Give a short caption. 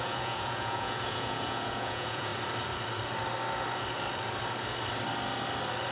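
CNC milling machine cutting a small solid-steel part under flood coolant: a steady machining noise with a whine from the spindle.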